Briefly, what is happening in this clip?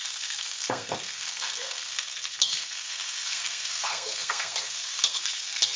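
Soaked rice noodles stir-frying in a hot wok: a steady sizzle with irregular scrapes and knocks as a metal slotted spatula tosses them against the wok.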